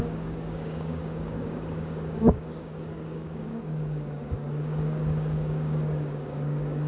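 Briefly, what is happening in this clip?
A swarm of honeybees buzzing steadily as they fly around and crawl into a swarm box, with a low hum that shifts pitch a couple of times.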